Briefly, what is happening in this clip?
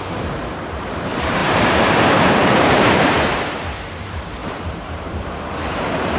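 Ocean surf.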